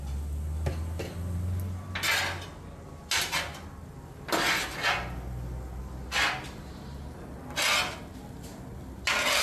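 Metal spatulas scraping and clanking against a flat-top griddle as fried rice is turned and mixed: about eight short scrapes at irregular intervals, starting about one and a half seconds in.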